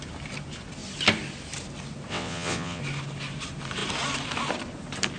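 Soft rustling of a car seat's fabric seat pad and nylon harness webbing being handled and pulled through, with scattered small ticks and one sharper rustle about a second in.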